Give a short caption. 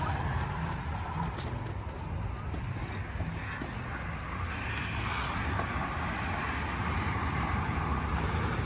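Steady outdoor background noise: an even rumble like distant traffic, with a few faint clicks.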